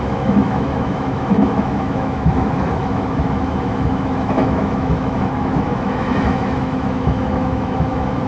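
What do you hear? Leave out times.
TWR 70-000 series electric train running, heard from inside the car: wheel and rail noise under the hum of the motors and the Mitsubishi GTO-VVVF inverter.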